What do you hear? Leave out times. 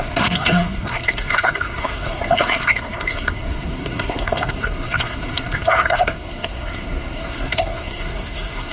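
Water splashing and bubbling heard from underwater, as a speared fish is pulled up through the churning surface on a line.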